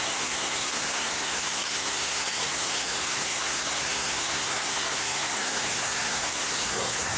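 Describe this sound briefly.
Tiered stone garden fountain running into a pond.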